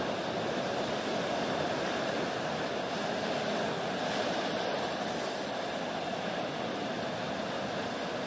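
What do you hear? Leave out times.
Ocean surf.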